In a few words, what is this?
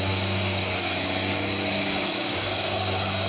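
truck engine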